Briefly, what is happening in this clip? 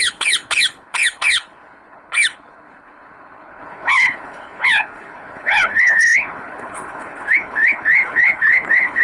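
Lutino Indian ringneck parakeet calling in quick runs of short rising chirps, four or five at a time, over a steady background hiss.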